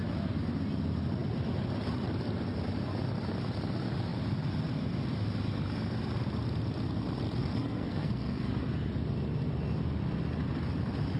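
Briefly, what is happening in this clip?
Continuous rumble of many Harley-Davidson V-twin motorcycle engines riding past in a long procession.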